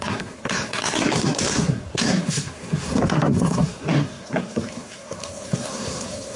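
Irregular knocks, clicks and rustling from spice packets and a plastic bowl being handled on a table while spices go onto meat and onion.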